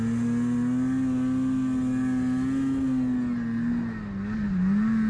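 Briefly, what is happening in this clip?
Polaris snowmobile engine held at high, steady revs while ploughing through deep powder.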